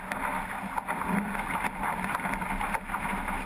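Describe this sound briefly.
Steady rush of wind on the microphone mixed with water rushing along the hull of a 505 racing dinghy under sail in choppy water.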